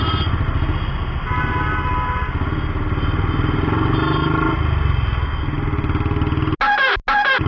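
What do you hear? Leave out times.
Royal Enfield Classic 350's single-cylinder engine running steadily in city traffic, with road and wind noise and other vehicles' horns honking now and then.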